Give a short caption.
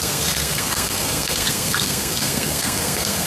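Toy poodle crunching dry kibble from its bowl: irregular short crunches and clicks of chewing.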